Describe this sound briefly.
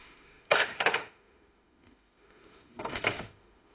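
A few short clusters of metallic clinks and knocks as boiler pipework and fittings are handled and moved inside the metal boiler casing.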